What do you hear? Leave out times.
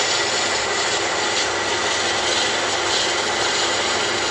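Wood lathe spinning a wooden blank while a homemade turning tool, made from a rotary-hammer chisel blade, cuts it: a steady scraping hiss of the cut throwing off long shavings, over the lathe's whine.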